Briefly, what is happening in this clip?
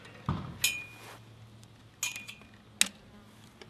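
A few faint, sharp metallic clinks of steel fence wire and a galvanized spring clip strainer being handled.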